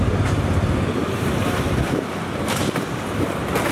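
Heavy vehicle engine running with a steady low rumble, with two sharp knocks in the last second and a half as scrap sheet metal is handled on the truck bed.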